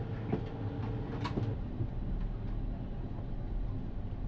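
Steady low drone inside an airliner cabin on the ground with the doors closed, from the running air-conditioning and engines. Two small clicks sound about half a second and one and a half seconds in.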